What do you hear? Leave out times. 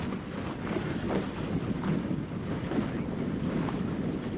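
Wind on the microphone over the rush and splash of water along the hull of a plywood Goat Island skiff sailing heeled in a fresh breeze: a steady noise with no distinct events.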